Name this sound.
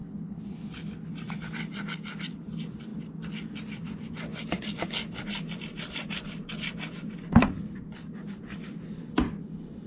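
whisk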